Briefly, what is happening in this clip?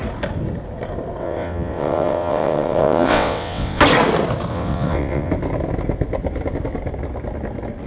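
Skateboard wheels rolling over concrete, broken by a dozen or so sharp cracks of tails popping and boards landing during tricks.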